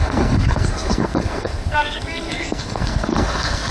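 Footsteps crunching in fresh snow, an irregular run of short crunches. About two seconds in, a brief high-pitched call with a bending pitch is heard over them.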